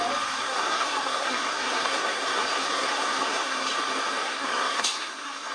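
Cunill Tranquilo coffee grinder's motor running, grinding coffee beans into an espresso portafilter basket: a steady, loud grinding noise, with one sharp click about five seconds in.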